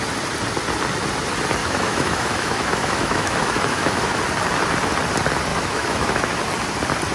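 Steady rush of muddy floodwater pouring fast across a dirt track, churning into white water, mixed with the hiss of heavy rain.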